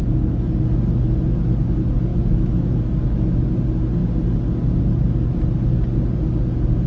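A steady low mechanical hum, unchanging throughout.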